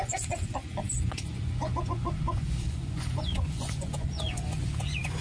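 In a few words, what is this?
rooster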